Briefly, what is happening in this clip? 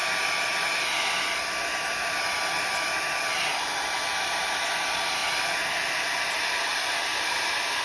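Handheld hair dryer blowing steadily across wet acrylic paint to push it out over the canvas.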